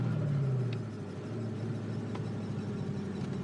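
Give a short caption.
A 1988 Ford Mustang GT's 5.0 (302) V8, with no exhaust past the catalytic converters, heard from inside the cabin as it accelerates hard through the gears of its five-speed manual.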